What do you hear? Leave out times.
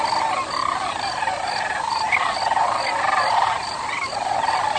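Dense, continuous chorus of many overlapping animal calls from a flooded winter marsh, with a faint, steady, high-pitched pulsing note above it.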